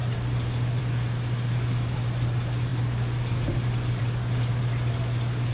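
A machine running with a steady low drone, unchanging throughout.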